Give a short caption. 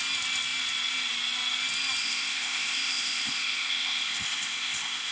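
Personal push-down blender motor running continuously, blending chunks of watermelon, banana and apple with no water added.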